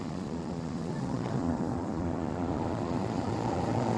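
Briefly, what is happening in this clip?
Rough sea surf breaking and washing up a beach, a continuous rushing that swells and eases as each wave comes in.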